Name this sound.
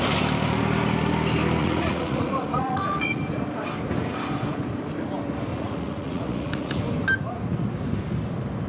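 forklift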